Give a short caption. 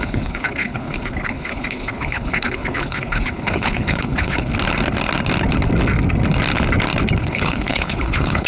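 Rumbling wind and rolling noise on a camera carried along a path, with frequent small rattles and a couple of sharper knocks from bumps.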